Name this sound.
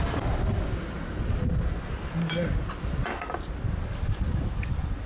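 tableware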